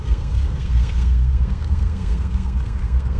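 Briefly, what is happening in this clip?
Plastic grocery bags rustling and crinkling as they are lifted from a shopping cart and set inside a minivan, over a steady low rumble.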